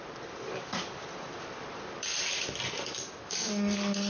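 Clicking and clattering of plastic makeup cases and a blush palette being handled: one click about a second in, then a burst of rattling clicks. Near the end a short, level hummed 'mm' from the woman.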